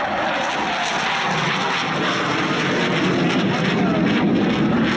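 Jet noise from a Panavia Tornado's twin RB199 turbofan engines as the jet flies overhead: a steady, dense rushing sound that grows deeper and slightly louder from about halfway through.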